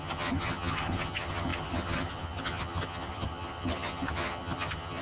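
Irregular light clicks and taps from fingers handling a stunt kite's spar and sail while moulding warm polymorph plastic around the spar's end.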